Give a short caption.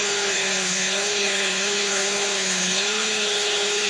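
Stihl two-stroke chainsaw cutting a log, its revs dipping and recovering again and again as the chain bites into the wood.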